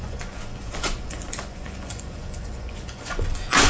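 Fingernails picking and scratching at the seal sticker on a cardboard box, a run of small light clicks, then a brief louder tearing sound near the end as the seal is pulled loose.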